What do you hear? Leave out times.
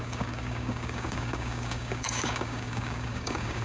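Rain tapping on a tent: scattered drops.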